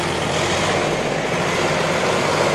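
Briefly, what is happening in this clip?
Diesel engine of a Sonalika 740 DI tractor running under load as it pulls a trolley full of mud, growing louder as it comes closer.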